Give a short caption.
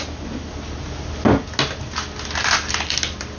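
Aerosol spray paint can hissing in a series of short bursts.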